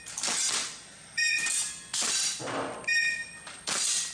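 Gas-blowback airsoft rifles firing single shots in turn, three sharp shots about every second and three-quarters, each with a short hissing tail, alternating with two brief metallic pings of steel targets being hit.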